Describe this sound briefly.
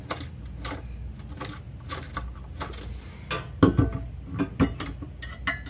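Steel transmission-mount brackets clinking and knocking against each other and the transmission as they are handled and fitted by hand.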